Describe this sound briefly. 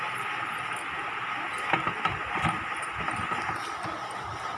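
Stainless-steel grinding jar being set onto and pressed into the motor base of a Sujata mixer grinder.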